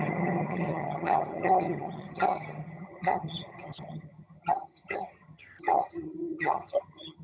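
A dog barking in short, separate barks, about eight spread irregularly over several seconds, over a background noise that fades out during the first half.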